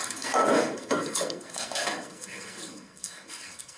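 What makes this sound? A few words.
climbing gear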